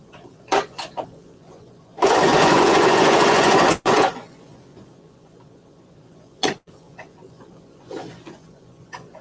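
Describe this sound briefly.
Electric home sewing machine stitching in stops and starts.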